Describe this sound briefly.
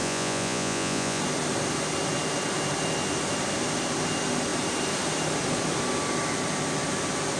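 Steady machinery noise of a running plastic pipe extrusion line, a constant mechanical din with a few faint steady whines.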